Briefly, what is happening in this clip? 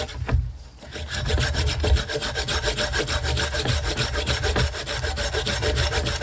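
Silky Gomboy folding pull saw cutting through a log of dry, very hard beech in rapid, steady strokes.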